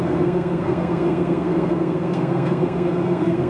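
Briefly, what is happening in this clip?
Steady cabin drone of a Boeing 737-800 in flight: engine and airflow noise with a constant low hum.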